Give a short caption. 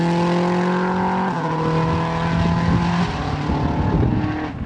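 Subaru Impreza WRC rally car's turbocharged flat-four engine at full throttle, revving up and changing gear several times as it accelerates away at speed.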